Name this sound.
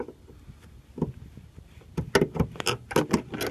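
screwdriver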